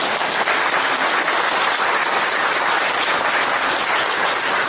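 Audience applauding, a dense steady clapping of many hands, with hands clapping close by.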